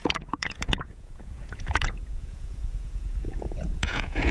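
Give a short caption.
Underwater sound picked up through a camera housing: a steady low rumble of water moving past, with irregular gurgling, scraping and a few sharp clicks as the spear line and the speared tilapia are handled.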